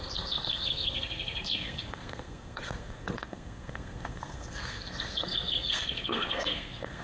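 A songbird singing two phrases, each a quick run of high notes that drops slightly and ends in a downward flourish; the second phrase begins about four and a half seconds in. A few sharp clicks or knocks come in between, the loudest about three seconds in.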